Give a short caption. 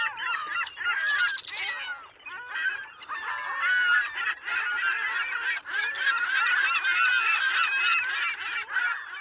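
A flock of gulls calling.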